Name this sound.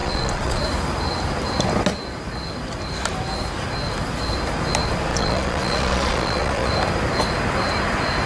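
ambience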